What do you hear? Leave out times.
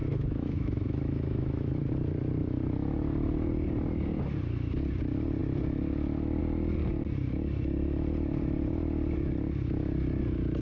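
Small motorcycle engine running steadily on a dirt trail, its pitch shifting a little up and down with the throttle.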